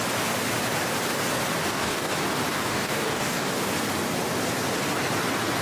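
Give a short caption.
High Falls on the Little River: a waterfall rushing steadily as an even wash of noise that swells and eases slightly from moment to moment.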